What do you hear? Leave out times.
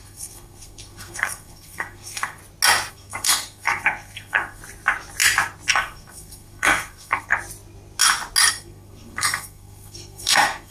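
A metal spoon mixing paneer and chopped vegetables in a glass bowl.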